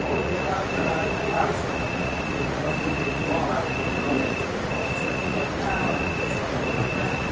Molini di Triora IM, Italien - Molini di Triora, Via Case Soprane - At night
[Hi-MD-recorder Sony MZ-NH900, Beyerdynamic MCE 82]
29 August 2015, 22:38